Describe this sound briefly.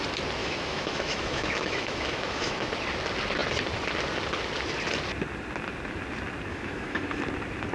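Steady rain falling on a tarp shelter, with frequent sharp drops striking it, and a knife shaving thin curls from a stick of wood to make a feather stick.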